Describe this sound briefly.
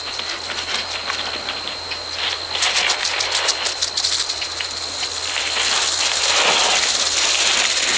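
Rattlesnake rattling in several bursts of dry, rapid buzzing, its warning to a larger animal, over a steady high tone.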